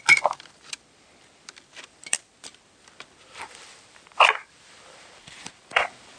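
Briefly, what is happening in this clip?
Silky Bigboy folding pruning saw cutting through a thin green branch.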